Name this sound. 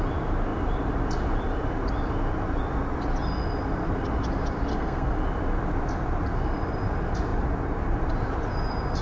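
ambience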